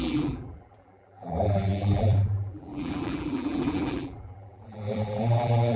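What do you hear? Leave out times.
A sleeping man snoring loudly and rhythmically.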